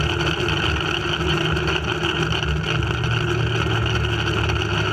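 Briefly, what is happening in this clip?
Flying-fox (zipline) trolley running along its steel cable, a loud, steady rolling hum mixed with rushing air.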